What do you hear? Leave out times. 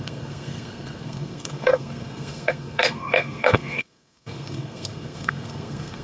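Scattered light clicks and taps of small plastic and metal parts as the rear shocks are fitted onto the set screws of an RC buggy chassis.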